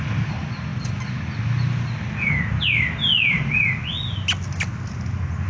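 A run of about six short whistled animal calls, most sliding down in pitch and the last rising then falling, starting about two seconds in. Two sharp clicks follow about a second later.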